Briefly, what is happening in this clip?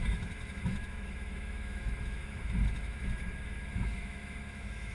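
Case 580 Super M backhoe's diesel engine running.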